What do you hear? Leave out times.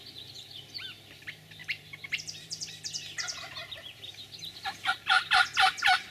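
Wild turkey gobbler gobbling at close range.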